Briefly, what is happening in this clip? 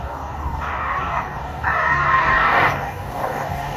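Kinkisharyo P3010 light-rail train pulling into a station and braking to a stop over a steady electrical hum.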